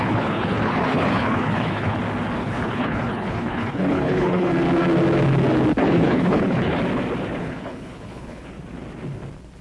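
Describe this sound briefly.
Aircraft engines droning loud over dense rushing noise on an old film soundtrack.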